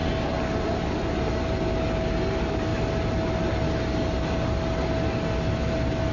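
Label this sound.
traffic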